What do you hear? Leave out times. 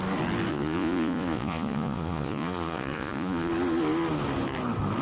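Motocross racing ATV's engine revving and backing off again and again as it is ridden around the track.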